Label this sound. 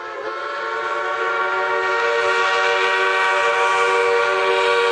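steam whistle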